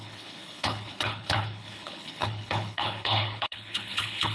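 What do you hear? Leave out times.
A stone pestle pounding garlic cloves and ginger on a wooden chopping board, crushing them for ginger-garlic paste.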